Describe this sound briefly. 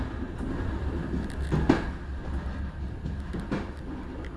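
Passenger train running on a mountain railway, heard from its rear door: a steady rumble of wheels on rails, broken by irregular clacks over rail joints.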